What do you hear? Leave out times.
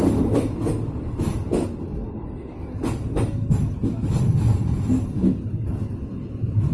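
Passenger train's steel wheels running over track and pointwork, heard from the rear of the last coach: a steady low rumble broken by irregular clacks as the wheels cross rail joints and switches.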